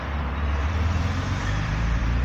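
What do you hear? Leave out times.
A car driving past on the street.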